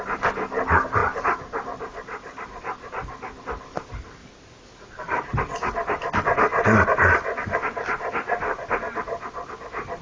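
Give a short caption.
A dog panting rapidly with its mouth open, in several bouts separated by short lulls.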